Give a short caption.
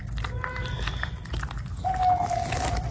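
Toy poodle mother licking and nibbling her newborn puppy: soft wet licking and chewing clicks throughout.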